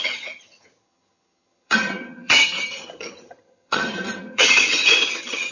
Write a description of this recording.
parking place in front of supermarket. stafsäter recordings. recorded july, 2008.